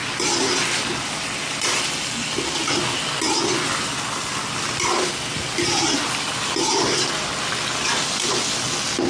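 Chicken, onions and chopped taro leaves sizzling in an oily pan while a metal spatula scrapes and turns them, with a scraping stroke about every second and a half.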